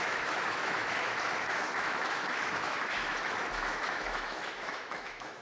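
Audience applauding, a steady dense clatter of many hands that dies away near the end, with one sharp click just before it fades.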